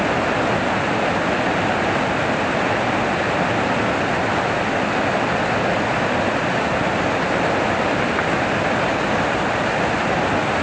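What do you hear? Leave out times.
Water pouring over a weir into churning white water, a steady, unbroken rush.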